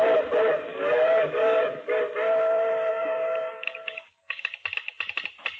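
Steam locomotive whistle blowing a steady chord in a few blasts, ending about four seconds in. Rapid clicking of a telegraph sounder follows. Both are heard as an old radio broadcast recording.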